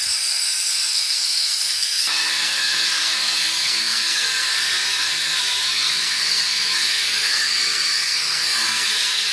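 Angle grinder cutting steel: a steady, loud high whine over a grinding hiss. The tone shifts slightly about two seconds in.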